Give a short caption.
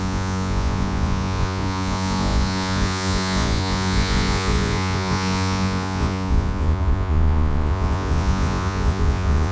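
Road traffic: cars passing and engines running on a street, over a steady low rumble.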